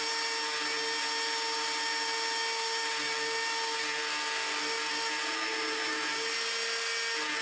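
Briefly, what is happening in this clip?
Ryobi cordless trim router running at speed with a steady whine, its bit cutting a shallow hinge mortise into the wooden edge of a door.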